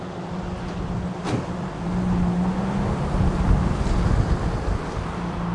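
A car engine idling with a steady low hum over a constant hiss. The rumble swells louder from about one and a half seconds in and eases back near the end. There is a single sharp click about a second in.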